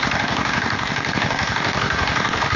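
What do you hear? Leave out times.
Single-cylinder diesel engine of a two-wheel walking tractor running steadily under load as it pulls cage wheels through a flooded rice paddy.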